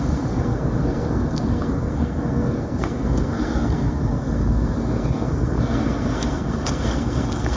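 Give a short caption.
Low, steady outdoor rumble with light handling scrapes and a few clicks from a handheld camera moving close along a parked car.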